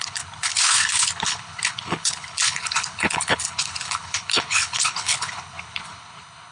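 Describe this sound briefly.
A trading card pack wrapper being torn open and crinkled by hand.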